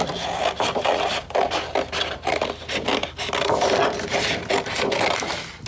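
Scissors cutting through paper: a run of irregular short snips mixed with paper rustling, stopping near the end.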